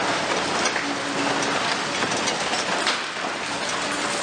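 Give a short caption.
Broken concrete and masonry falling and clattering without a break, with many sharp knocks, as the high-reach attachment of a Liebherr R 950 Demolition excavator tears into a multi-storey building. A faint steady hum from the machine comes and goes underneath.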